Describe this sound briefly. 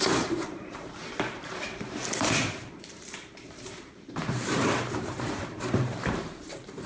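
Cardboard boxes being handled and opened.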